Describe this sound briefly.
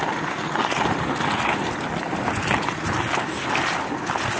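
Skateboard wheels rolling over an asphalt path: a steady rumble with frequent small clicks and knocks.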